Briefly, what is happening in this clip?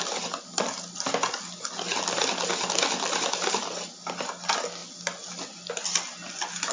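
Wire whisk beating a thin batter in a stainless steel bowl: a fast, steady clatter of the wires against the metal, with a few brief pauses.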